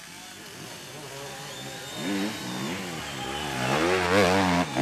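Enduro motorcycle engine revving, its pitch rising and falling over and over and growing louder, loudest near the end.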